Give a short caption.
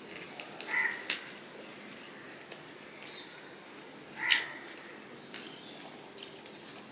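Eating by hand: fingers picking at fried hilsa fish and rice on a plate, with chewing and lip smacks making scattered short sharp clicks.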